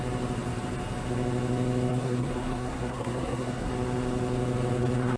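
Ultrasonic cleaning tank running with parts immersed: a steady hum with evenly spaced overtones over a hiss. The hum grows stronger about a second in, and the sound cuts out for a moment near the end.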